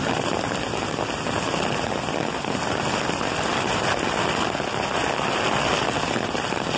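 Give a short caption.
Steady rain falling on wet pavement, an even hiss with a dense patter of drops.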